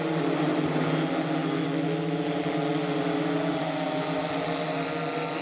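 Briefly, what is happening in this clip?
DJI S1000+ octocopter's eight rotors humming as it hovers, a steady pitched drone of motors and propellers.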